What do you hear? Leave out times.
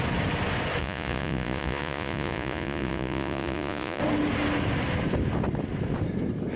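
Wind rushing over the microphone of a camera carried on a moving bicycle.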